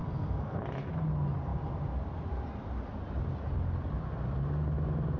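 Scania 164L 580 V8 truck engine pulling away slowly under load, a deep steady drone that swells louder near the end, with other diesel lorries running behind it.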